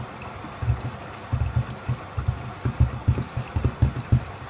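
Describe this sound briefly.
Beko front-loading washing machine rinsing: the drum turns wet laundry through the rinse water with sloshing and a fast, uneven run of low thuds.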